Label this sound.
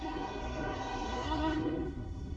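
train horn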